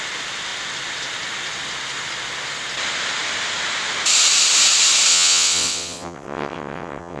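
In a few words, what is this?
bird and stream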